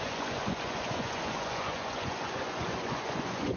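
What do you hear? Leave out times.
Steady rush of flowing river water, mixed with wind buffeting the microphone.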